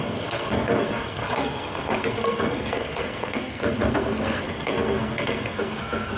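Dal fritters in hot ghee in an aluminium karahi, a faint steady sizzle with scattered crackles, while a wooden spatula and a wire skimmer scrape and tap against the pan as the fritters are lifted out to drain.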